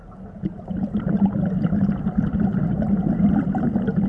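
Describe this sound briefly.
Scuba diver breathing through a regulator: a short hissing inhale alternating with a longer, louder stretch of rumbling exhaust bubbles, about four breaths in all.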